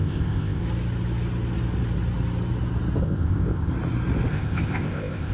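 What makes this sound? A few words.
excavator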